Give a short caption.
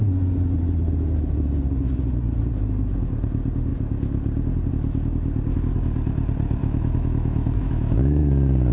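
Suzuki GSX-S1000's inline-four engine breathing through an Arrow aftermarket muffler, heard from the rider's seat.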